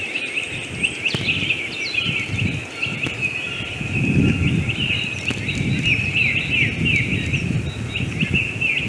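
Small forest birds chirping and singing, a dense run of short falling notes that goes on without a break, over a low, uneven rustling.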